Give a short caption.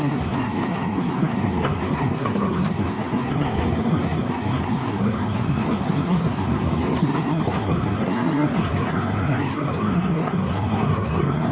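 Dasmesh combine harvester running steadily at working speed, its engine and threshing machinery giving a loud, even mechanical din while the unloading auger pours grain into a trailer.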